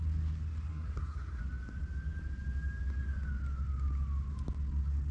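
An emergency-vehicle siren wailing slowly, its pitch rising and falling over several seconds, over a steady low rumble.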